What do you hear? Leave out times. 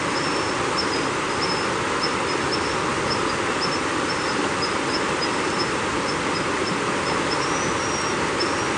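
Mountain creek rushing over rocks, a steady even wash of water. A thin, high-pitched, broken chirping runs through it almost throughout.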